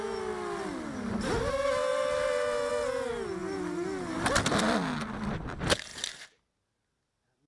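A DRQ250 mini quadcopter's brushless motors and propellers whining, the pitch dipping, climbing and falling again with the throttle. About four and a half seconds in, a run of sharp cracks as the quad crashes into tree branches, and the sound cuts off suddenly about a second later.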